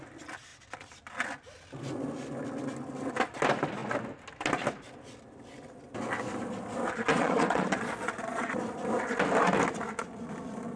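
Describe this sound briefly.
Skateboard wheels rolling on asphalt, with many sharp clacks of the board popping and landing and the scrape of metal trucks grinding along a low wooden box.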